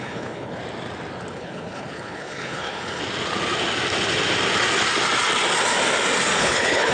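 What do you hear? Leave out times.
HobbyKing Rattler 1/8-scale 4WD buggy running on a 2S LiPo.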